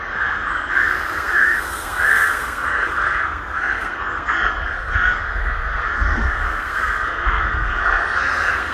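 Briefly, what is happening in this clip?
A large flock of crows cawing high in the trees, many birds calling over one another in a dense, unbroken chorus.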